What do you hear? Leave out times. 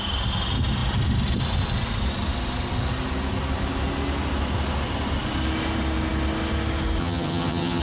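Tarot 500 electric RC helicopter spooling up.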